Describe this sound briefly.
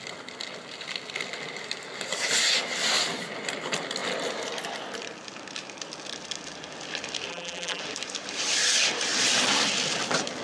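Drift trike's hard plastic rear wheels sliding and scraping on asphalt.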